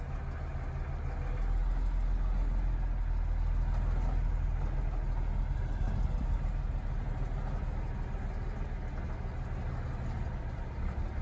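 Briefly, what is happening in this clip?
Diesel engine idling steadily.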